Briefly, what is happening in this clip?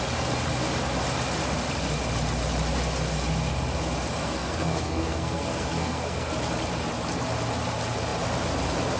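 Twin outboard motors on a Boston Whaler running at low docking speed under joystick control, with a steady low hum and propeller wash churning the water. The engine sound swells slightly a few times as thrust is applied.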